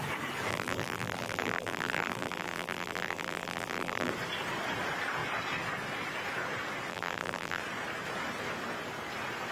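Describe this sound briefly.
Wet cobblestones clattering and rushing down a barge's unloading chute in a dense, continuous rattle, mixed with the hiss of steady rain. A faint, steady machine hum sits underneath.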